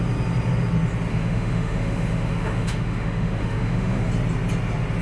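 Massey Ferguson 4707 tractor's diesel engine running steadily under load, a constant low drone.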